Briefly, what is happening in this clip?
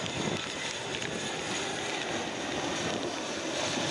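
Wind and heavy rain buffet the microphone while a landing Airbus A320 airliner passes low on final approach.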